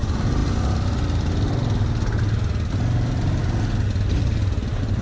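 Motorcycle engine running steadily at low revs as the bike rides slowly.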